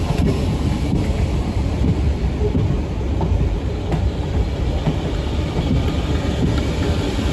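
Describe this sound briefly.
Merseyrail electric multiple unit rolling slowly past with a low rumble.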